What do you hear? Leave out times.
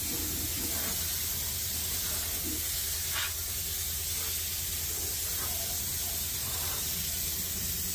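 A steady low machine hum.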